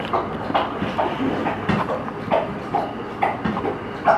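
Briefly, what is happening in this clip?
Large dog lapping water from a tall bowl.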